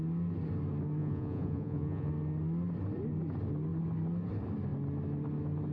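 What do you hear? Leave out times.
1999 Polaris trail snowmobile's two-stroke engine running under way, its pitch rising and falling with the throttle.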